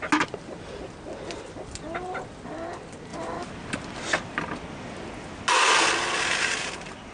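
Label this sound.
wood fire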